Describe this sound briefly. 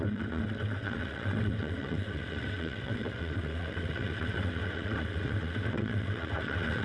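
Car driving slowly on an ice-covered street: steady engine and tyre noise.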